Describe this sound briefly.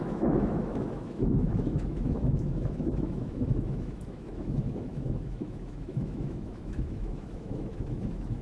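Thunderstorm field recording.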